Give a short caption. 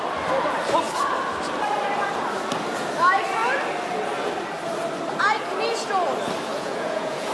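Indistinct voices of many people talking at once in a large hall, a steady chatter with no one voice standing out.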